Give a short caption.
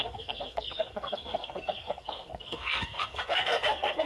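A flock of chickens, hens and roosters together, clucking busily.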